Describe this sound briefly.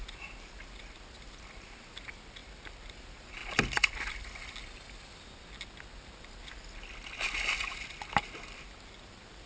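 Water sloshing and splashing against a kayak hull, with scattered sharp knocks and clicks from rod-and-reel handling, while a bass is hooked and played on a bent rod.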